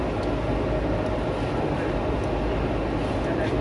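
Steady low noise with faint, indistinct voices of people talking at a distance.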